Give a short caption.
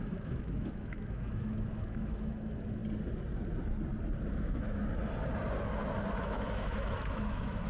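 Street traffic: a steady low rumble of vehicles.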